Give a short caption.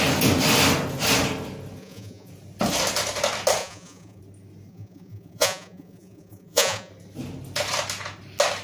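Thin sheet-steel panels of a spray booth being handled and fitted.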